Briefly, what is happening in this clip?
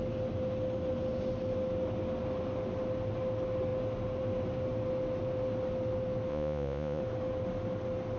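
Car wash air dryer blowers running: a steady rush of air with a constant whining tone from the fan, heard from inside the vehicle's cabin.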